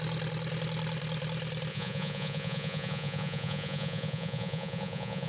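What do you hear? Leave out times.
1928 Henderson Deluxe's inline four-cylinder engine idling steadily, still warming up after a cold start.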